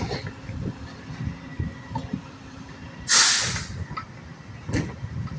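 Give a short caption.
Mack LR garbage truck's diesel engine running low with light rattles, broken by two sharp bursts of air hiss.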